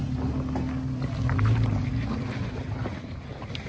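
Toyota Tacoma pickup's engine running at low revs as the truck crawls over rocks in four-wheel-drive low, the engine note swelling briefly near the start and again about one and a half seconds in.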